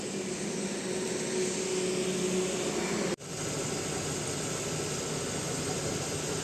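Steady vehicle engine drone with a held tone, broken off abruptly about three seconds in; then an Ashok Leyland truck's diesel engine runs steadily under way, heard from inside the cab.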